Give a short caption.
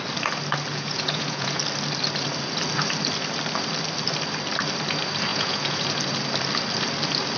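Slabs of tempeh frying in hot oil in a pan over a wood fire, a steady sizzle with scattered small pops and a few sharp cracks.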